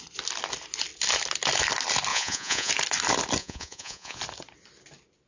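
Foil trading-card pack wrapper crinkling as it is torn open and handled, in irregular crackly bursts that die away about four and a half seconds in.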